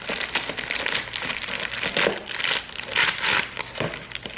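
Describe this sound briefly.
Thin plastic packaging bag crinkling and rustling as it is handled and opened, with a few sharper crackles.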